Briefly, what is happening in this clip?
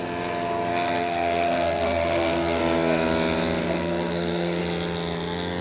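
Engines and propellers of large-scale radio-controlled WWI fighter models droning as they fly a display.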